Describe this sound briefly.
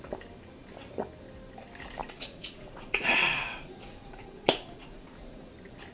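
Lemonade being drunk from a glass mason jar.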